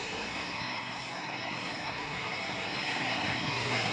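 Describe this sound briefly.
Steady motor vehicle noise, an engine idling with road traffic passing.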